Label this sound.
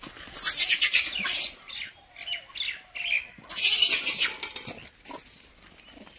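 monkeys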